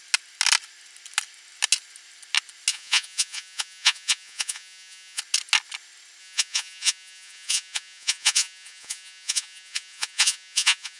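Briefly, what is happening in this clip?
Hand tools snipping, prying and clicking on laptop battery cells as the packs are cut apart and the tabs stripped, with metal tools and cells clattering on the bench. The clicks and snips come rapidly and irregularly throughout.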